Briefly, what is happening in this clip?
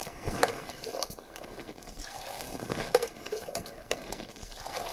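Cocktail being thrown: the liquid is poured back and forth between two stainless-steel shaker tins in a long stream, over and over, with sharp metal clinks as the tins touch.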